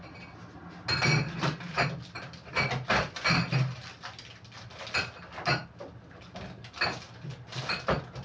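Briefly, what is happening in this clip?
Containers and food packages being handled in an open refrigerator: repeated knocks and clatter as bottles, jars and packs are set on the fridge's shelves, drawers and door rack.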